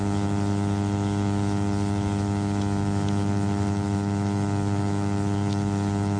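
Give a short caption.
Steady electrical mains buzz: a loud, unchanging low hum with a ladder of evenly spaced higher tones above it.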